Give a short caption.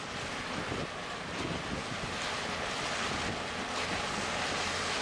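Wind buffeting the microphone over water rushing and splashing around a float being towed through the sea, with a boat engine running steadily underneath.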